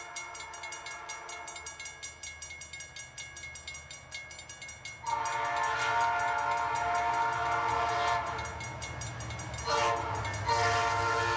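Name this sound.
train horn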